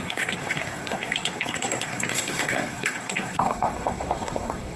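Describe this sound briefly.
Dishes and cutlery clinking and knocking in a kitchen.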